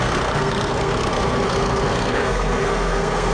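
Volvo Penta KAD42A six-cylinder marine diesel running at low revs near idle, a steady engine sound with a constant whine; the low rumble grows stronger in the last second or so.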